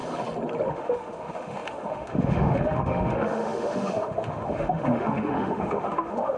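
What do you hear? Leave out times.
Scuba diver breathing through a regulator underwater: a short hissing inhale.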